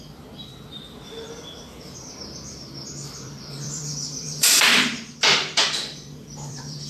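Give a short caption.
A slingshot shot: one loud sharp snap of the flat rubber bands as the shot is released.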